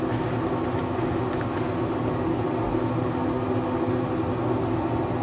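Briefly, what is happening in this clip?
Steady mechanical hum with a few fixed tones, like a fan motor running, under light squelching and knocks of chicken wings being tossed by hand in a plastic bowl.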